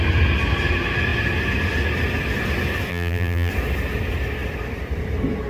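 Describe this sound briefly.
Busan Metro Line 3 train (Hyundai Rotem, retrofitted with IGBT-VVVF inverters) pulling away from the platform.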